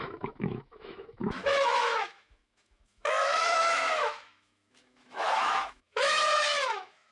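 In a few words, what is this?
big cat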